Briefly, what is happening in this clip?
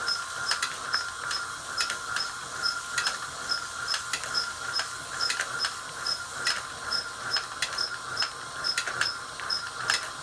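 Motor-driven destination roll sign from a 103 series electric train winding its film through the destinations.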